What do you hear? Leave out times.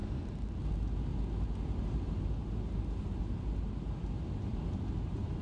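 Inside the cabin of a Boeing 737-800 on final approach, the engines and airflow make a steady low rumble.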